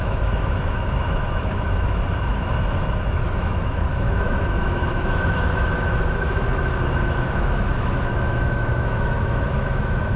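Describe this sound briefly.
Semi truck's diesel engine and road noise droning steadily in the cab while driving on the highway.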